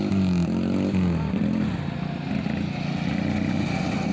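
Racing lawn tractors' small engines revving as the tractors pull away from the start. The pitch rises and falls several times in the first two seconds, then the engines run on more steadily.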